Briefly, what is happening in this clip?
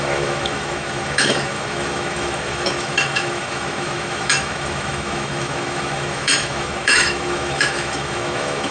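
Metal fork and spoon clinking and scraping against a ceramic plate while eating fried fish, in about ten sharp, irregularly spaced clinks. A steady low hum runs underneath.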